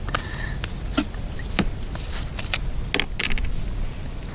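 Scattered sharp plastic clicks and snaps, about eight in all and loudest a little after three seconds in, as the plastic cap and fittings of a tube of camper-van adhesive are worked off by hand.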